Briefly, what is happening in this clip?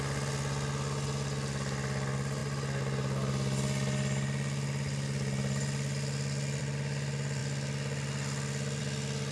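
Kubota diesel engine of a hydraulic-drive swamp buggy running steadily at idle.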